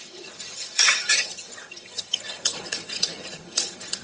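Steel dishes and utensils clinking. A sharp clink comes about a second in, a lighter one just after, and another near the end, with small ticks between.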